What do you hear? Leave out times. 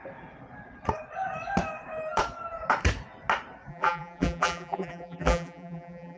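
A machete chopping bamboo.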